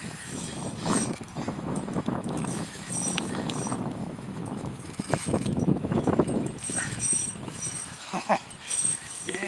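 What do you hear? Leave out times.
Small spinning reel on an ultralight ice-fishing rod being cranked against a fish, its gears and drag making light clicking and ratcheting sounds.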